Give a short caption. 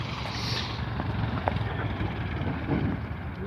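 De Havilland Tiger Moth biplane's four-cylinder inverted inline engine running with a steady low drone as the aircraft rolls across the grass after landing.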